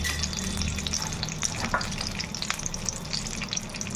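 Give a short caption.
Desi ghee heating and sizzling in a metal kadhai, a steady crackle of small pops as it melts and foams.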